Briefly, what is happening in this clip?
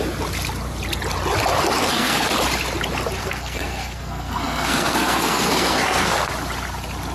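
Small waves lapping onto a sandy shore in calm, shallow sea water.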